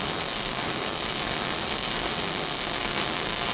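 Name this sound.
MIG welder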